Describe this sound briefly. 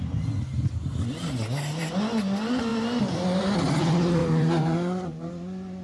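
Škoda Fabia Rally2 rally car's turbocharged four-cylinder engine revving hard through a gravel corner, its pitch rising and falling with throttle lifts and gearshifts.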